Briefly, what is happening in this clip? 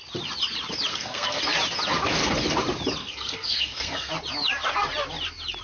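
Chickens calling.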